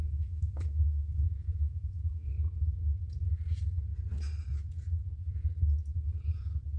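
A steady low rumble, with a few faint clicks and rustles from a juice carton and drinking glasses being handled, and a sharp click at the very end.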